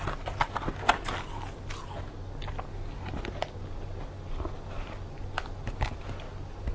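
Close-up crunching of colored crushed ice as it is bitten and chewed, in many sharp, irregular crackles, with a metal spoon scraping in the bowl between bites.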